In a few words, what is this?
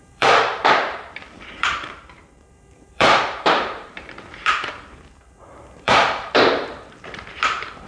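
Nerf gun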